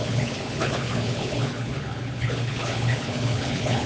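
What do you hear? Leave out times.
Bathtub faucet running steadily, its stream splashing into the tub around a dog being washed, with a few brief dips in the rush of water.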